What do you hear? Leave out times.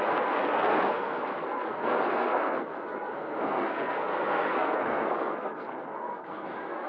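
Airflow rushing over the onboard camera's microphone on a Volantex Phoenix 2400 glider soaring with its motor off.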